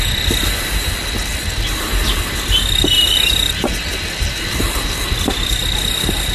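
Insects singing steadily at one high pitch, with a few footsteps knocking on the stone steps of a trail. The loudest step comes near the end.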